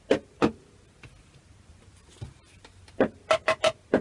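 Hand-struck homemade scrap drums made of balloon stretched over cardboard tube and plastic tubs: three quick taps, a pause, then a fast run of five taps near the end, several with a short pitched ring.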